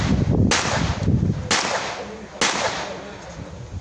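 Four pistol shots fired in under three seconds, spaced a little under a second apart, each followed by a short echo off the range.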